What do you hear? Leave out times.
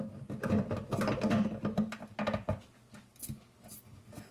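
Metal clinks and knocks of plumber's pliers working the locking nut of a kitchen sink drain strainer from below a stainless steel sink, tightening it to seal the drain. The clatter comes in irregular bouts with short pauses between them.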